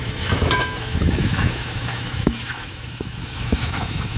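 Carrot strips, meat and onion frying in hot oil in a large kazan, sizzling steadily, with a few sharp clicks of a metal skimmer stirring against the pot in the second half.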